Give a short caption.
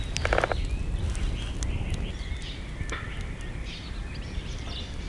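Small birds chirping and calling repeatedly over a steady low rumble.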